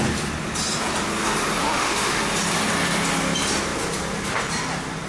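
Street traffic running past, with people's voices in the background.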